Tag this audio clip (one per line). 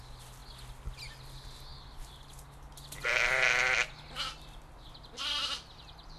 field
sheep